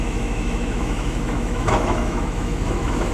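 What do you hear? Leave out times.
JCB JS225 tracked excavator working, its diesel engine running steadily under load as it digs, with occasional short knocks from the machine.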